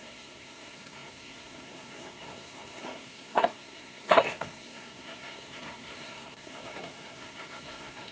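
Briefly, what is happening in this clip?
Kitchen tap running steadily into a sink while a skillet and dishes are washed, with occasional clanks and knocks of cookware.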